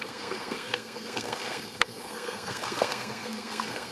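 Shallow water splashing and lapping around a person's legs as she wades over a pebble bottom, with a few sharp clicks, the clearest about two seconds in.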